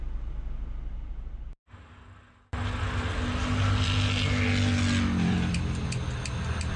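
Highway traffic passing close by: a steady road rumble, with one vehicle's engine note rising and then falling in pitch as it goes past about five seconds in. Before this, a low steady hum ends in a sudden cut with about a second of near silence. A few light clicks come near the end.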